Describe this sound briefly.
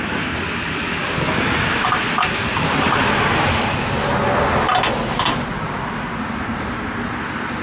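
Truck grille and headlight parts being handled and fitted onto the front end: scattered sharp clicks and knocks, several in quick clusters, over the rustle and bump of handling.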